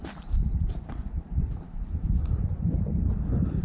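Breeze buffeting an outdoor microphone: an uneven low rumble with a few faint ticks.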